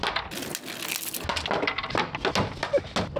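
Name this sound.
wooden blocks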